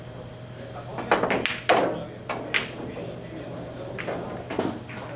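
Pool shot: the cue tip striking the cue ball about a second in, followed by sharp ball-on-ball clicks and knocks as the red object ball is driven into a pocket, the loudest click about half a second after the first. A few softer knocks follow near the end.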